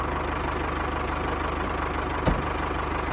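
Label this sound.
engine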